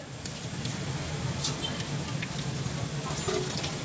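Street-food stall background: a steady low hum with a few scattered clicks and knocks, the sharpest about one and a half seconds in.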